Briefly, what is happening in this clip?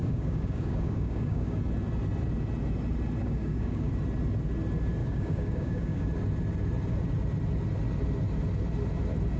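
Tour helicopter in steady cruise, heard from inside the cabin: a constant deep rotor and engine drone with a faint steady high whine over it.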